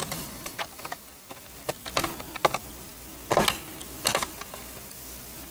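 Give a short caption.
Metal tweezers working small plastic wire connectors loose from a robot vacuum's circuit board: a handful of sharp clicks, some coming in quick pairs.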